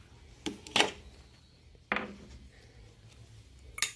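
Handling noise from a motorcycle brake master cylinder body held in a bench vise: four short knocks and clicks, the loudest about a second in, with faint rubbing between them.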